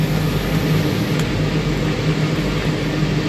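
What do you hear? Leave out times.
Hoover front-loading washing machine rinsing on its Daily 59 Min programme: the drum motor hums steadily while wet, sudsy laundry tumbles and sloshes, with scattered small clicks and knocks.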